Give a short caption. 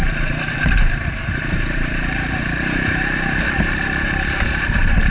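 Enduro dirt bike engine running under load as it is ridden along a rough dirt track, with a few short knocks from the bike going over bumps.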